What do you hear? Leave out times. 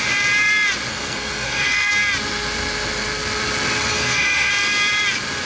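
Handheld mini rotary drill with a fine bit whining steadily, growing louder in several short passes as the bit cuts diagonal tread grooves into a small replica truck tire.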